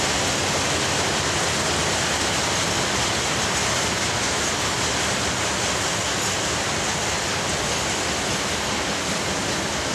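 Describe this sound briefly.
A freight train of loaded open hopper cars rolling past, with a steady rush and rumble of steel wheels on rail that eases slowly.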